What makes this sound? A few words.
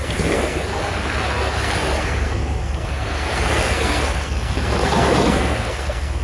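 ocean waves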